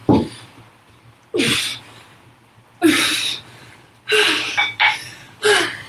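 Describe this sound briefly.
A woman breathing hard through a dumbbell squat-and-press set.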